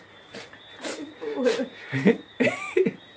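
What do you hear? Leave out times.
Stifled, breathy laughter in quick separate bursts.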